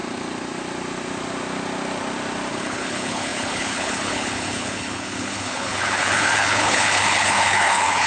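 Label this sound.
bus horn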